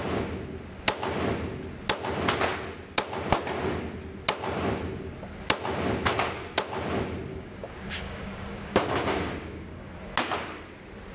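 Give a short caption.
Repeated 9mm handgun shots on an indoor firing range, Glock 19 fire mixed with shots from neighbouring lanes.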